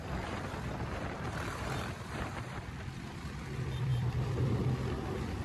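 Motorcycle engines running at road speed amid wind and road noise, filmed from a moving bike in a group ride. About three and a half seconds in, a steady engine note holding constant revs comes up loud over the noise.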